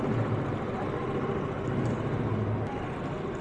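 Steady background ambience of a large indoor hall: a constant low hum with faint, distant voices.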